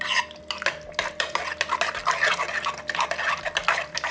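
Metal spoon stirring a thick, wet fruit mixture in a glass bowl, scraping and clinking against the bowl in quick repeated strokes, about three or four a second.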